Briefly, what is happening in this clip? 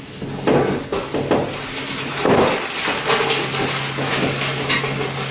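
Handling noise as artificial flower stems are pushed into a round metal wall tin: rustling and light knocks.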